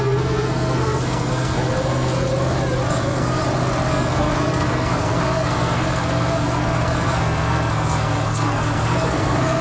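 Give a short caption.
Monster truck's engine running as the ride truck drives.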